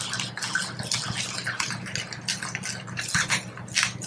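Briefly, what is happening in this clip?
A shaken vodka gimlet strained from a metal cocktail shaker into a stemmed glass: a thin trickle of liquid with many small clicks from the shaker.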